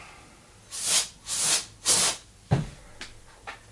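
Canned compressed-air duster sprayed through its straw in three short, faint bursts to blow dust off the LCD panel, followed by a light click.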